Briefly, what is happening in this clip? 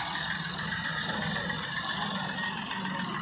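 Diesel engine of a Massey Ferguson 375 tractor running steadily as it tows a trailer loaded with soil, with a wheeled excavator's diesel engine running alongside.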